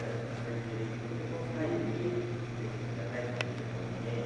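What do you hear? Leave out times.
A steady low hum of indoor room noise, with faint, indistinct voices now and then.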